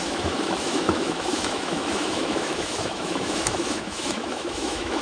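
Shallow, clear river flowing over a gravel bed: a steady rushing and rippling of current.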